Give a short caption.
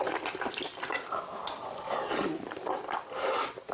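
Close-miked eating: biting into and chewing fried chicken, a dense run of short mouth clicks and crunches.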